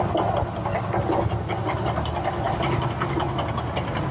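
The Mirage volcano show's gas fire jets burning: a steady low rumble with rapid, irregular crackling.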